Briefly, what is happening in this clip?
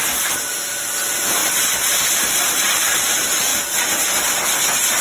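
Pet force dryer blowing a steady rush of air through its hose onto a wet Portuguese water dog's curly coat, blasting the bath water out.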